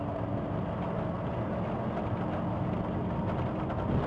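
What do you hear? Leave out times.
Volvo Olympian double-decker bus on the move, heard from on board.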